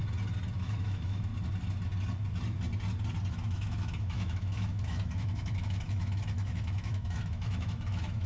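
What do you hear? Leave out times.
Cammed, Procharger-supercharged 5.4-litre two-valve V8 of a 1999 Mustang GT idling steadily.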